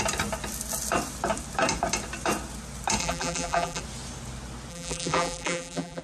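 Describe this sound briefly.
Plastic spatula scraping and clicking against a stainless steel frying pan as a pancake is loosened and flipped, over a faint sizzle of frying batter. The clicks come in irregular clusters.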